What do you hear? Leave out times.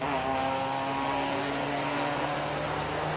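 Several cars accelerating hard one after another on a wet track, their engines revving up through the gears in repeated rising sweeps, with road and spray noise under them. The sound breaks off abruptly a few times as one car's run gives way to the next.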